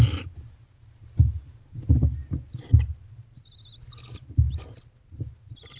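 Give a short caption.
Barn owls in a nest box.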